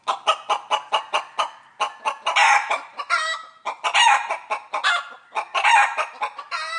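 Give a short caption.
Chicken clucking in quick runs, each run ending in a louder drawn-out squawk, over and over.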